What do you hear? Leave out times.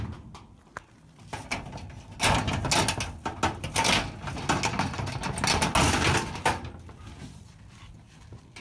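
Shed door being unlocked and opened.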